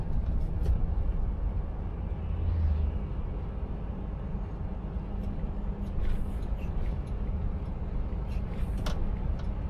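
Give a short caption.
Volvo FH Aero truck heard from inside the cab while cruising at about 50 km/h on a wet road: a steady low rumble of diesel engine and tyres, with a few faint clicks and knocks.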